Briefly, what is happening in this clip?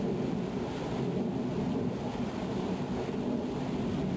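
Small waterfall pouring over rock into a river pool: a loud, steady rushing of water.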